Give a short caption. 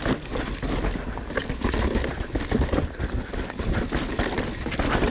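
Mountain bike ridden over a rough trail: a constant low rumble of tyres on dirt, with many irregular knocks and rattles from the bike over the bumps.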